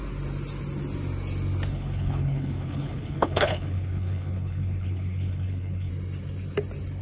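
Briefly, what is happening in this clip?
A steady low hum runs throughout.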